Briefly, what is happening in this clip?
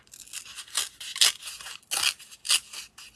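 Paper scraps being torn and rustled, with metal tweezers clicking and pressing the pieces onto a journal page. It comes in irregular bursts of crackly handling noise, with short quiet gaps between them.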